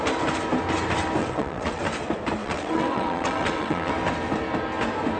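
Train sounds: a steady rhythmic clickety-clack of clicks, with a held horn-like tone sounding twice.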